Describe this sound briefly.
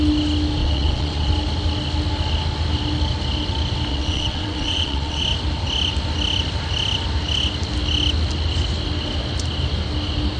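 Night insects calling.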